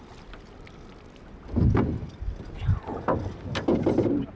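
A few knocks and clunks on a small aluminum boat: one loud bump about two seconds in, then a quick run of sharper knocks a second later, as the landing net and gear are handled.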